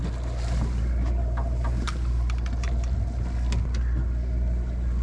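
Steady low drone of a sportfishing boat's engine, with scattered short clicks and knocks over it.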